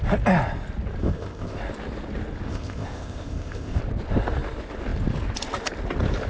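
Wind buffeting the microphone of a mountain biker riding a dirt trail, a steady gusty rumble with the rattle of the bike over the ground. A short gliding pitched sound about half a second in, and a few fainter ones later.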